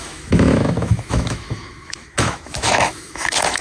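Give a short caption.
Irregular thumps, scrapes and rubbing from footsteps and a handheld camera being handled while walking through a boat cabin.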